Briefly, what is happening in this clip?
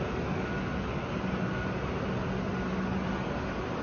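Electric locomotive 8649 (an NSW 86 class) standing with its electrical equipment and blowers running: a steady, even hum with several low tones.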